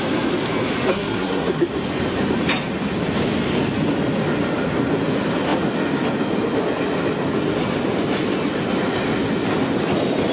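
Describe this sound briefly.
Freight train passing close by, its cars rolling over the rails in a steady rumble, with a few sharp clicks from the wheels.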